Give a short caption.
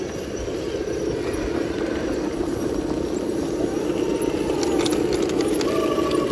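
Electric motor and geared drivetrain of a radio-controlled scale crawler truck whirring steadily as it crawls, with light rattling.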